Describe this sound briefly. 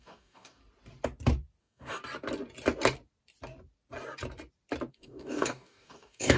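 4WD antweight flipper robot driving in short stop-start bursts, its wheels and plastic body scraping and knocking on a wooden tabletop as it pushes into another small robot.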